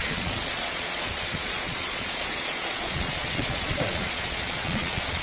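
A waterfall about 100 feet high, plunging down a rock face into a pool: a steady, even rush of falling water.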